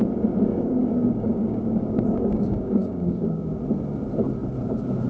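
BMW M5 F10's twin-turbo V8 heard from inside the cabin during a wet track lap. The engine note falls away over a couple of seconds as the car slows into a corner, then picks up again near the end.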